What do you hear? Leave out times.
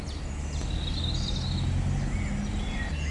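Small birds chirping and twittering on and off, over a steady low rumble of background noise.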